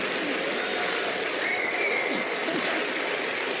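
Studio audience applauding and laughing: a steady, rain-like wash of clapping with faint voices in it.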